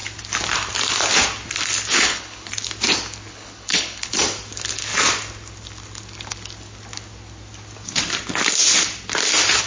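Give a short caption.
Hands kneading and squeezing glossy slime mixed with foam beads (floam): irregular clusters of sticky clicks and pops as the slime is pressed and pulled.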